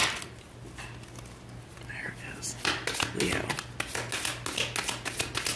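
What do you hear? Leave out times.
A deck of oracle cards being shuffled by hand.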